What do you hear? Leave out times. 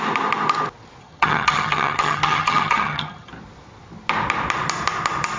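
Bench chisel paring across the grain of a half-lap joint, the wood fibres crackling as they shear, in three long strokes.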